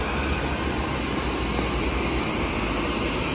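Steady low rumble of a vehicle in motion, with a faint even hiss above it.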